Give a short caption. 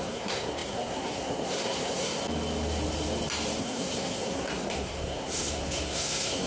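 Steel wok of water boiling over a gas burner while ingredients are tipped in and a metal ladle stirs it, clinking and scraping against the wok.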